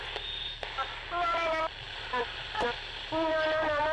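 An FM radio being tuned across the dial: hiss between stations, broken by brief snatches of voices as each station is passed.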